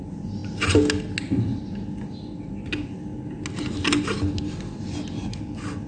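Handling noise from a phone in a tripod clamp being held, tapped and turned close to the microphone: a few soft knocks and rubs over a steady low room hum.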